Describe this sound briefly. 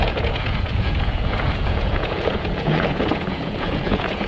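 Mountain bike ridden down a rough, rocky trail: tyres rolling over rock, and the bike rattling with many scattered knocks, under wind buffeting the microphone.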